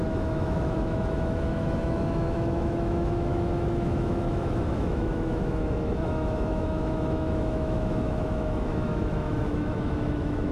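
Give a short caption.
Yamaha sport motorcycle engine at a steady highway cruise.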